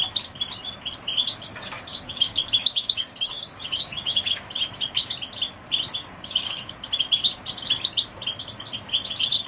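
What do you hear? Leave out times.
Several domestic canaries chirping and singing together in a cage: a steady stream of quick, high chirps and trills, with a few short rising notes now and then.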